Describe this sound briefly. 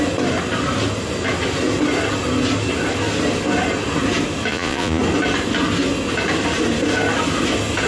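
Gas burner running steadily with a continuous rush under a large metal cooking pot, while a long metal ladle stirring thick lentil haleem scrapes and knocks against the pot now and then.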